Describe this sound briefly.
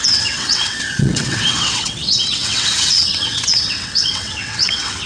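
Birds chirping and calling continuously: a dense run of short, quick chirps from several birds.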